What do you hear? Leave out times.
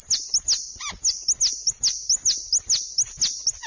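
Squirrel lure recording of plantain squirrel (bajing kelapa) calls.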